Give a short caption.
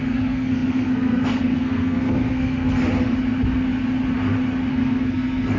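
Passenger train running, heard from inside the carriage: a steady rumble with a constant low hum and occasional short clicks.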